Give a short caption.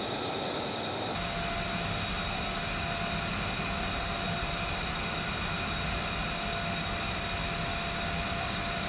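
F-35B's Pratt & Whitney F135 jet engine running during a hot reload: a steady rushing noise with several high whining tones.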